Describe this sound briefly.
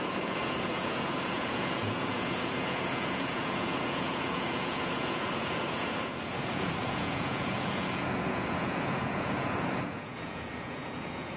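Ship's engine-room machinery running.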